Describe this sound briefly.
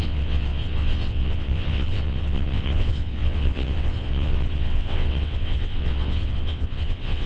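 Freight train cars (gondolas and covered hoppers) rolling past close by. A steady rumble of wheels on the rails runs throughout, with a high wheel squeal over it.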